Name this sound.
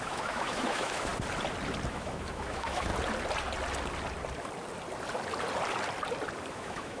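boat wake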